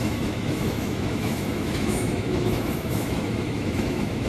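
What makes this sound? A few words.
electric train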